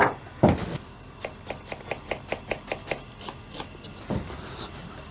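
Kitchen knife chopping onion on a chopping board in quick, even strokes, about six a second, for about two seconds. A couple of louder knocks come before the chopping and a few scattered ones after it.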